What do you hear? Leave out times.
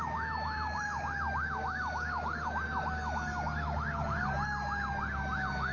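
Several emergency vehicle sirens sound at once from a passing line of fire trucks and emergency vehicles: slow rising and falling wails overlap with fast yelps.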